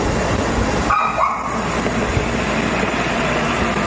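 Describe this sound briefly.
Steady hiss and outdoor background noise on the night-time camcorder footage's soundtrack, played through the hall's speakers.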